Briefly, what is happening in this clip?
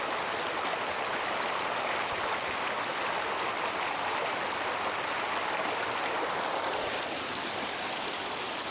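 Rushing, bubbling water of a shallow, rocky mountain creek, mostly heard through the microphone of a waterproof phone held underwater in the current.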